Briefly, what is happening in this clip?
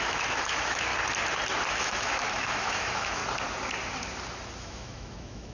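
Applause.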